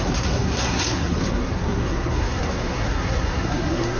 Winter birds at bird feeder, flying eating, calls, wide stereo spaced EM172s. Niagara-on-the-Lake.